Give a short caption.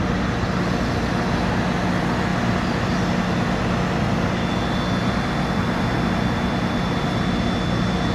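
Steady drone of a crane's engine running while it lowers a rooftop HVAC unit on its hook.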